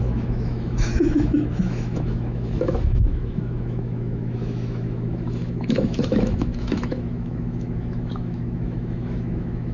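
Kittens scrambling on a carpeted cat tree: a few clusters of short scuffles and knocks, about a second in, around three seconds and around six seconds, over a steady low hum.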